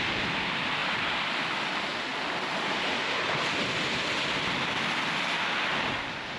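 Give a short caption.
Sea surf breaking and washing over a shingle beach, with wind buffeting the microphone.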